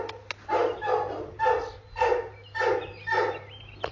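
A dog barking in a steady run, about two barks a second, around seven barks in all.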